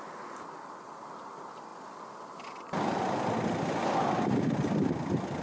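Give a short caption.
Outdoor background noise.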